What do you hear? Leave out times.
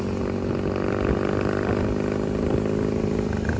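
Triumph Thruxton 900 parallel-twin engine running at low road speed, its note rising and falling gently with the throttle. A few sharp cracks cut through it.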